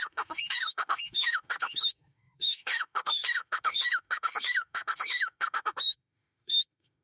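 Grey francolin (teetar) calling: a loud, rapid run of harsh, repeated rising-and-falling notes in two bouts, about two and three and a half seconds long with a short pause between, then one last note near the end.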